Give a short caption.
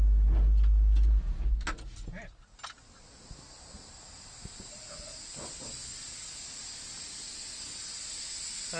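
Pickup truck engine and road rumble heard from inside the cab.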